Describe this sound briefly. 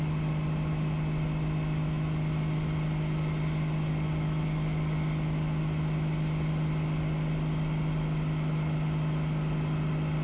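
Bell 47 helicopter's piston engine and main rotor running steadily on the ground, a loud continuous drone with a strong low hum.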